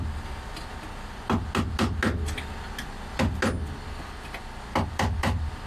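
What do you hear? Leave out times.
Hammer blows on a screwdriver tapping down a steel wheel arch panel.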